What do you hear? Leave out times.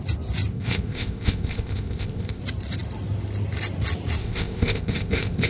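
Stiff brush scrubbing grime and tarnish off an ornate silver tobacco pipe.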